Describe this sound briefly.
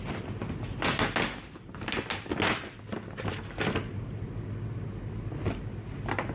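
Brown paper takeaway bag rustling as it is opened and rummaged through, in several short bursts.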